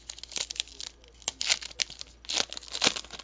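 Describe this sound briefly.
Trading-card pack wrapper being torn open and crinkled by hand.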